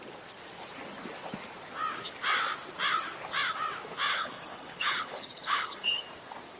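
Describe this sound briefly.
An octocopter's propellers drone in flight as a steady hum of several pitched tones.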